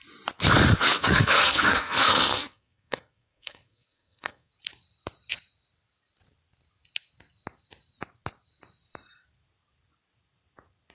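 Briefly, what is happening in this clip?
Sparse, irregular clicks of a phone's on-screen keyboard being tapped while text is typed.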